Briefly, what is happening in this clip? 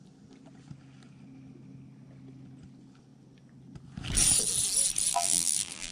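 Low steady hum of an electric trolling motor with a few faint ticks.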